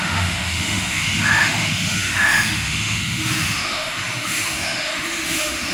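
Steady background hiss over a low rumble, with short high chirps that fall in pitch scattered through it and a few brief brighter calls.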